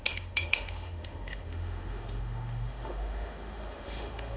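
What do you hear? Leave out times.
A spoon clinking and scraping against a small drinking glass as a garlic and honey mixture is scooped out.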